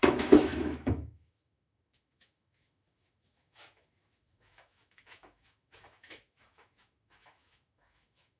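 A bolt-action rifle set down on a hard plastic rifle case: a clunk and rattle lasting about a second, just after the start, followed by a few faint ticks.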